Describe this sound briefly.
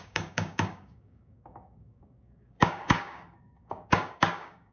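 Coping saw cutting out dovetail waste in pine.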